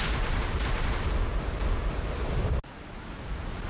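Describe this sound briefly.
Ocean surf.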